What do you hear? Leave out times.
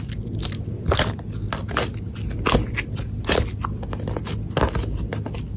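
Irregular sharp clicks and crackles of a thin plastic mould tray flexing as piped clay shapes are pried out of it.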